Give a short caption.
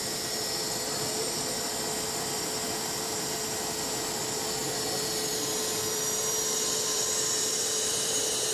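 RCA TPR-10 portable quadruplex 2-inch video tape recorder running.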